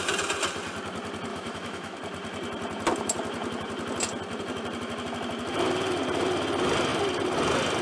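Znen Eyas 50cc four-stroke scooter engine running just after starting on a replacement CDI ignition box, the dead original having given no spark. It eases back after about a second, then picks up speed and grows louder about five and a half seconds in, with two sharp clicks in between.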